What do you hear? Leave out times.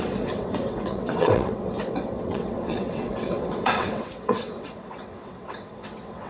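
Close-miked eating sounds: quiet chewing and a handful of sharp clicks and taps of fingers and food against a ceramic plate.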